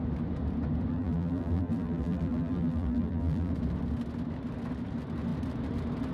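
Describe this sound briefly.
Car driving in the rain, heard from inside: a steady low engine and tyre drone, with faint ticks of rain on the car.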